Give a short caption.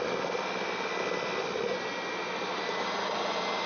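Hamilton Beach electric hand mixer running steadily, its beaters creaming soft butter and powdered sugar in a stainless steel bowl, with a steady motor whine.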